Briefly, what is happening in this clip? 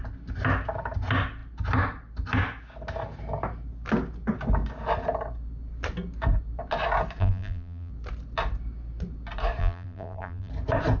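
Chef's knife slicing raw carrots into rounds on a wooden cutting board.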